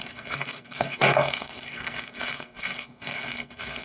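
Wooden spatula stirring and mashing thick potato salad dressed with mayonnaise and mustard in a stainless steel bowl: irregular scraping, wet strokes, one louder a little over a second in.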